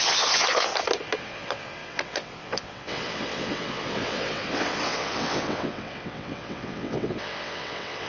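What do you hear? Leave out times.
A car tyre rolling over and crushing plastic objects and packaging.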